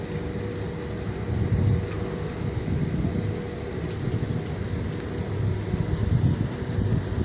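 Wind buffeting the microphone: a low rumble that swells and falls irregularly, over a faint steady hum.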